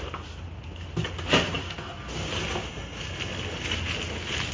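Hands rummaging through foam packing peanuts in a cardboard box, with plastic and bubble wrap rustling. Two sharper crackles, about one and a half seconds in and near the end.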